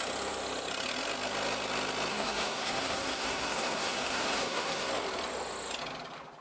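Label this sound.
tractor engine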